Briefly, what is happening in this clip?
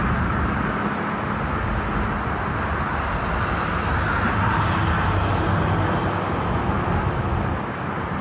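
Distant roar of an Airbus A380's four jet engines at low taxi power, a steady rush that swells and eases.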